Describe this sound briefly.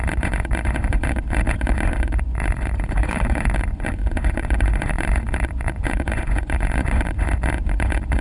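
Car driving at highway speed: a steady low rumble of engine and tyre noise, with frequent short knocks and thumps.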